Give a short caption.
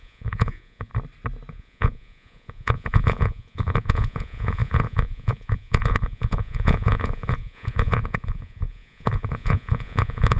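Wind buffeting the microphone of a helmet camera while riding a BMX bike, a gusty low rumble that rises and falls with speed, mixed with tyres rolling over wooden ramps and frequent sharp knocks.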